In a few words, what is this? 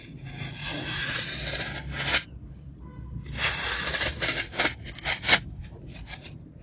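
scraping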